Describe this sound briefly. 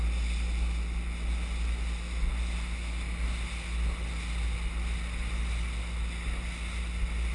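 Outboard motor pushing an inflatable boat, running steadily with water rushing past and wind on the microphone.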